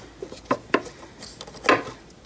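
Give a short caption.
Hands handling a cardboard box and plastic craft items: a few sharp clicks and taps.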